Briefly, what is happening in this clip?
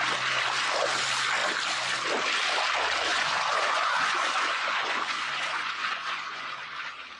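African elephant wading through shallow water.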